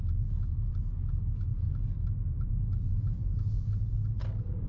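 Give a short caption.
2015 Mercedes-Benz GLA250's 2.0-litre turbocharged four-cylinder petrol engine running while the car drives, over a steady road and tyre rumble.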